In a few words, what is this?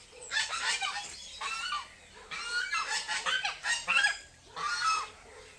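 goose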